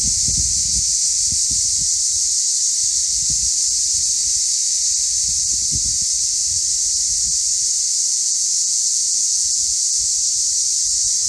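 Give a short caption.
Cicadas singing in chorus: a continuous, steady, high-pitched buzz that does not let up.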